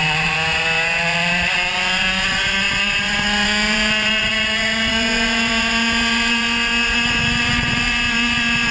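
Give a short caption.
Two-stroke racing kart engine heard onboard, running at high revs.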